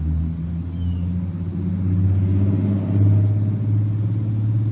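Hummingbird wings humming close to the microphone: a low buzzing hum that builds over a few seconds and stops fairly abruptly near the end. Cicadas drone high and steady underneath.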